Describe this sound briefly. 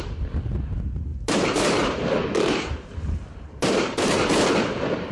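Riakeo Night Stalker compound firework cake, a 199-shot cake firing 20, 25 and 30 mm shells: a string of loud shots and bursts.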